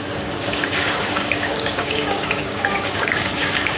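Fish pieces frying in hot oil in a pan: a steady sizzle with crackling, spitting pops. The sizzle picks up about a second in as more pieces go into the oil.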